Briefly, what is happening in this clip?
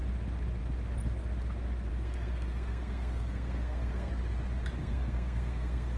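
City street traffic noise: a steady low rumble of cars and engines on a busy avenue, with no distinct single event standing out.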